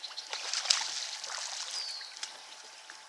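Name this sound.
fish splashing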